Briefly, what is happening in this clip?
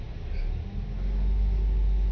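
Volvo B9TL double-decker bus's Euro 3 six-cylinder diesel engine running under way, heard inside on the upper deck as a steady low rumble.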